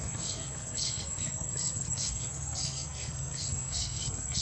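Insects chirping in short high-pitched pulses, about two a second, over a low rumble.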